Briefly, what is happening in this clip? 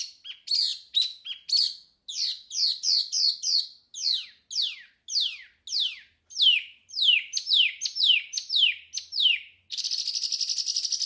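Caged wambi mini bird singing loud and clear, in quick runs of falling whistled notes.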